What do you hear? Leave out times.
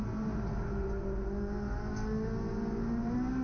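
Honda Civic Type R (EP3) race car's 2.0-litre four-cylinder engine heard from inside the cockpit at racing speed, its note climbing through the revs and jumping at gear changes several times, over steady road and wind noise.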